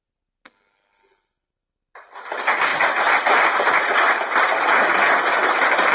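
Audience applauding: a short click about half a second in, then clapping that starts a little over one and a half seconds in and swells quickly to a steady, loud round.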